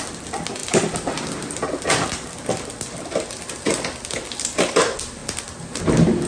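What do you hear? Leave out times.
A spatula scraping and clacking on the plate of a Blackstone 22-inch E-Series electric griddle as rice is stirred and tossed.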